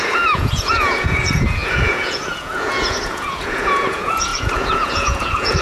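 Birds chirping over and over in short hooked calls, with low muffled thuds underneath.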